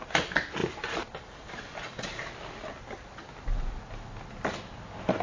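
Small cardboard product box being handled and opened: a few light taps and scrapes of cardboard, with a dull bump about two-thirds of the way through.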